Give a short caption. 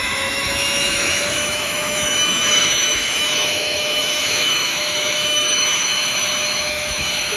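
Pink cordless handheld vacuum switched on.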